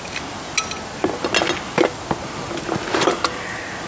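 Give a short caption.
Close handling of camp gear.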